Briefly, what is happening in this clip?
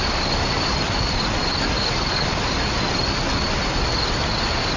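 Shallow river running over stones, a steady rushing flow. Over it comes a steady, high, fast-pulsing chirring.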